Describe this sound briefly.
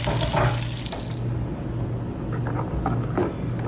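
Sliced sausage sizzling in a frying pan.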